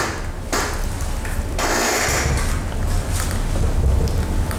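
Laptop keyboard keys tapping in scattered short clicks as a name and email are typed into a form. A brief breathy rush of noise, the loudest sound, comes about two seconds in.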